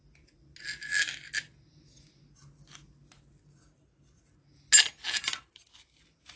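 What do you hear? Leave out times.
Handling of an electric bakhoor burner's small metal parts.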